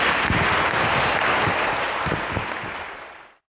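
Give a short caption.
Audience applauding in a church hall.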